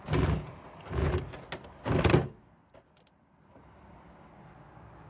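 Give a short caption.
Winding handle of a caravan's Omni-Vent roof fan being turned to wind the roof vent shut.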